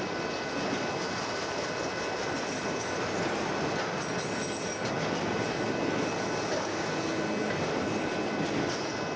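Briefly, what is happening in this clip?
Autorack freight cars rolling past close by: a loud, steady rumble of steel wheels on rail, with a thin high squeal from the wheels held throughout.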